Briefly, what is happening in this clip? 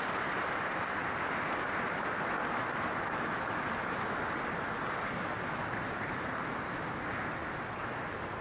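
Audience applauding, many hands clapping at once.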